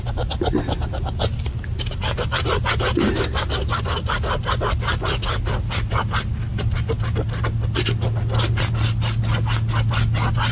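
A scratch-off lottery ticket being scratched, its coating scraped away in quick repeated strokes, about six a second, over a low steady hum. A short, louder sound comes about three seconds in.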